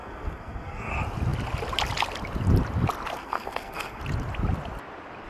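Wind buffeting the camera microphone over shallow water lapping on a coral reef flat, with a few sharp ticks around the middle.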